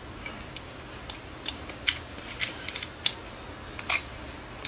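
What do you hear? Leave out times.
Scattered, irregular clicks and taps of the hard-plastic handles and steel coil spring of an Everest adjustable hand grip trainer being handled.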